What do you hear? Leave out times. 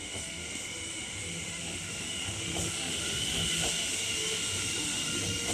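Greater Anglia Class 720 Aventra electric multiple unit rolling past along the track: a low wheel-on-rail rumble with a few clicks and a steady high whine.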